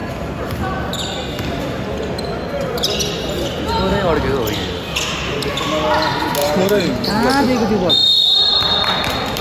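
A basketball being dribbled on an indoor court, the bounces echoing in a large gym hall, under the calls and shouts of players and spectators. The voices grow louder in the second half, and a short high-pitched tone sounds about a second before the end.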